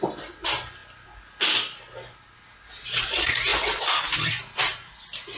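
Stiff paper recipe card being handled and turned over: a few sharp flicks, the loudest about one and a half seconds in, then a stretch of crinkly paper rustling from about three to five seconds in.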